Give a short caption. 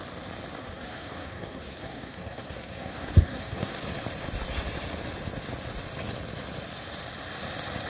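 Saltpeter-and-sugar mixture burning in a foil packet on dry grass, hissing steadily with crackling and scattered sharp pops.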